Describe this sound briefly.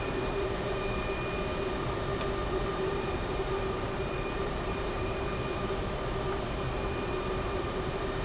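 Steady machine hum holding a constant pitch throughout.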